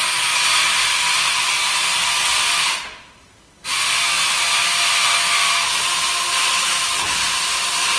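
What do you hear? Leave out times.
The motors and wheels of a home-built humanoid robot's wheeled base running on a tiled floor.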